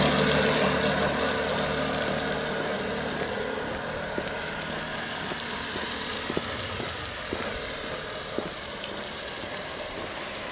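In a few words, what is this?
car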